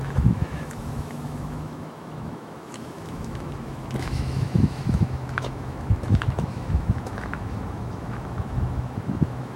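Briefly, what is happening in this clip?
Footsteps on asphalt, irregular and uneven, over a low steady hum.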